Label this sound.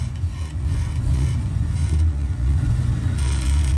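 jeep engine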